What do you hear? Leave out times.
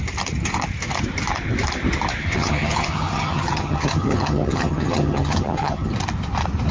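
Hooves of a Friesian horse clip-clopping steadily on an asphalt road as it pulls a driving carriage, over a steady low rumble of road and wind noise.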